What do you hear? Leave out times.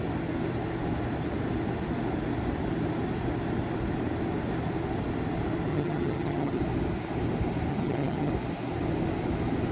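Dometic Brisk Air II rooftop air conditioner running with its newly replaced fan motor, a steady whir with a low hum as it turns the blower squirrel cage and condenser fan blades.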